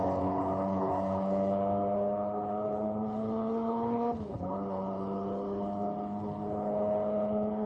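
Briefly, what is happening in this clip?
Kawasaki ZX-25R's 249 cc inline-four engine through a Leo Vince GP Corsa Evo short full-system exhaust, ridden under way at fairly steady high revs.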